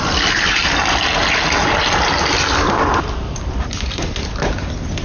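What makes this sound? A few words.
pouring water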